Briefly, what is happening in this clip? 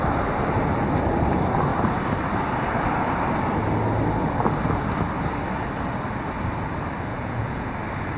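Steady outdoor noise of wind on the microphone and rushing river water, with a low hum of road traffic.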